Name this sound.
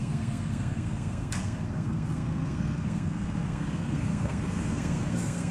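traffic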